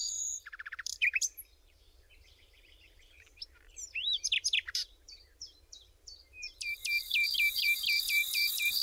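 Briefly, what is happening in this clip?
Insects stridulating in a steady, fast-pulsed trill, with short bird chirps in between.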